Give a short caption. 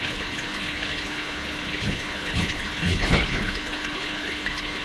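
Aquarium filter running: a steady trickle of moving water over a constant low hum.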